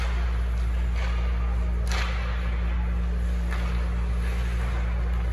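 Youth ice hockey play on the rink: a few sharp scraping slaps of skates and sticks on the ice, the loudest about one and a half seconds in, over a steady low hum.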